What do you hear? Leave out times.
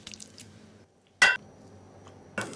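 A run of kitchen sounds: sauce poured in short streams from bottles onto raw beef in a glass bowl, with clinks of glass and utensils.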